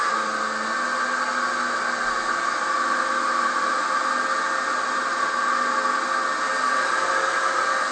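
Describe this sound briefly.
Dyson DC07 upright vacuum cleaner switched on.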